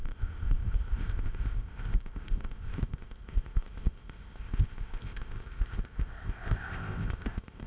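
Mountain bike descending a dirt singletrack: wind buffeting the microphone in heavy gusts, with frequent clicks and knocks as the bike rattles over rough ground.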